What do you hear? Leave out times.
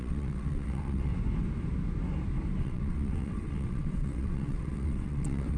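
Inside a moving electric passenger train: steady low rumble of the wheels running on the rails at speed.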